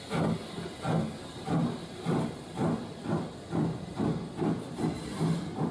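Steam tank locomotive No. 29 pulling away with a train of coaches: exhaust chuffs with a hiss of steam, about eleven beats that come steadily quicker as it gathers speed.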